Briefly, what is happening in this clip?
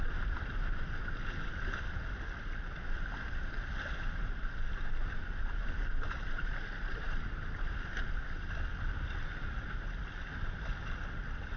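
Wind buffeting the microphone and water rushing along the hull of an RS100 sailing dinghy under way: a steady low rumble and hiss, louder in gusts, with occasional short knocks.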